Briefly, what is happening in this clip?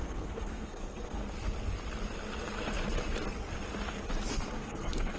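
Mountain bike being ridden over sand and slickrock, heard from a camera mounted on the bike: a steady rumble of tyres on dirt and rock, frequent knocks and rattles from the bike over bumps, and wind on the microphone.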